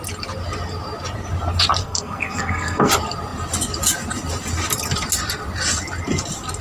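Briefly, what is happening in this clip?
A person eating rice and vegetable curry by hand: moist chewing and squishing mouth sounds with scattered small clicks.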